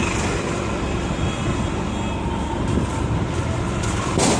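Steady outdoor street noise with a low rumble, and one sharp knock near the end.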